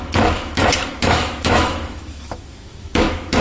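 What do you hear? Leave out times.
Hammer blows driving a metal rod through a hole drilled across a wooden handle.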